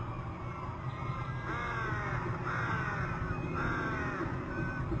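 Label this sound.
bird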